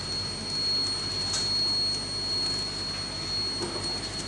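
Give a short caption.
Muratec CNC lathe running in a machine shop.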